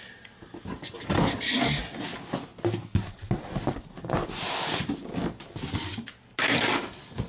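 Cardboard shipping box being handled and opened, its flaps folded back, with scattered knocks and scrapes of cardboard. A sharp knock comes about one and a half seconds in, and a loud scraping burst comes near the end.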